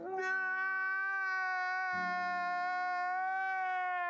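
A man's long, drawn-out wailing cry, held on one high pitch for several seconds and sagging slightly at the end.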